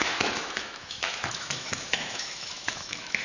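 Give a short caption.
Dogs running and scrambling on a hardwood floor: quick irregular clicking of claws, with bursts of scuffling.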